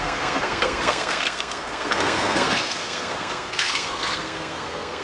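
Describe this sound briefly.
Hydraulic excavator demolishing a building's upper walls with its bucket.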